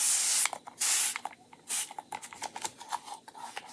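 Hand-pumped trigger spray bottle misting tap water: two short hissing sprays, one at the start and one about a second in, each under a second long, followed by a few light clicks and taps.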